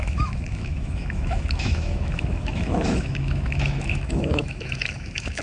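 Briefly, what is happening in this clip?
Young puppies lapping and slurping milk from a bowl.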